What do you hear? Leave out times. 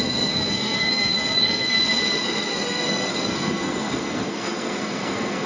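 Electric multiple-unit trains running along a platform. First a class 331 electric unit passes with a high traction whine that drops slightly in pitch.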